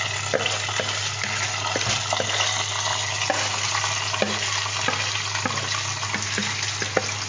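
Rice and browned vermicelli sizzling in hot oil in a metal saucepan as a wooden spoon stirs them, with irregular light knocks of the spoon against the pot. The rice is being toasted in the oil before the water goes in.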